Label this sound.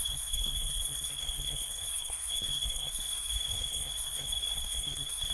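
cricket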